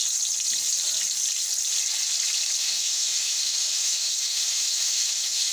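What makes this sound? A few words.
frying food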